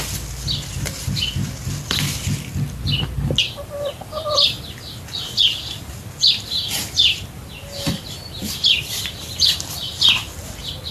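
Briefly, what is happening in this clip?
Sharp snaps of mint stems being picked by hand, with small birds chirping and a low rumble underneath.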